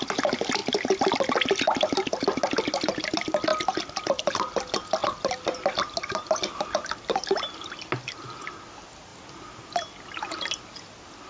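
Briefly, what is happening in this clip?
Water poured from a bottle into a glass measuring jug, gurgling with rapid pulses as the jug fills to the one-pint mark.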